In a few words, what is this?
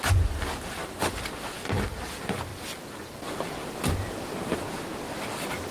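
shovel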